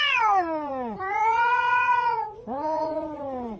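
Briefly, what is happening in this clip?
Two domestic cats yowling at each other in a standoff.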